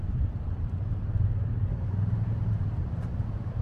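Steady low rumble of road traffic beside the seafront, with no distinct single events.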